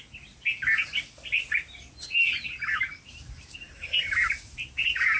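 Small birds chirping in the background: a string of short, faint chirps coming every fraction of a second, with brief gaps.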